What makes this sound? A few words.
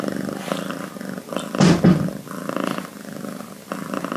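cat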